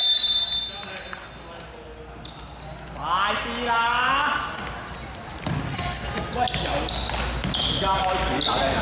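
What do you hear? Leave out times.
Basketball game sounds in a sports hall.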